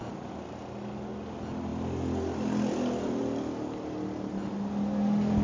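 Mini Cup race car engines running at speed, growing louder as two cars come through the turn toward the microphone.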